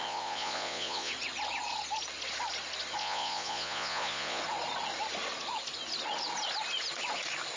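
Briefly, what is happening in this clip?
Wild birds calling.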